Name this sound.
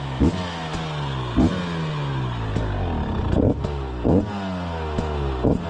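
motorcycle engine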